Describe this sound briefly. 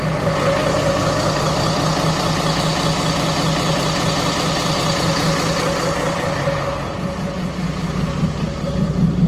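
Twin FPT NEF 400 six-cylinder marine diesel engines running steadily, heard close up through the open engine hatch.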